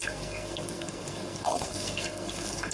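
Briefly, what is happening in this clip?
Blended chili sauce being stirred and pressed through a metal sieve, scraping against the mesh, with liquid dripping into the pan below. A few sharp scrapes stand out.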